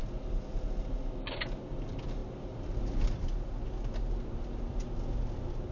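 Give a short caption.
Car driving, heard from inside the cabin: a steady low rumble of road and engine noise, with a few short knocks and clicks scattered through it.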